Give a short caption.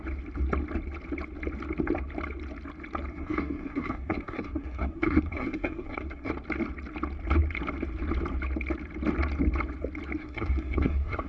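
Water slapping and rushing along a Laser sailing dinghy's hull, with wind buffeting the bow-mounted camera's microphone as a constant low rumble.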